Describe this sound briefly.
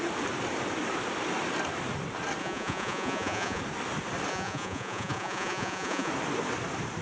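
Swollen, muddy flood-stream rushing fast over rocks and rubble.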